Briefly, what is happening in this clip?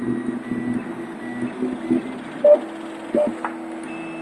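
Stepper motors of a Prusa 3D printer running during a print, making steady pitched hums that change pitch as the head and bed shift their moves, with a few faint higher beeping tones later on. Two short clicks.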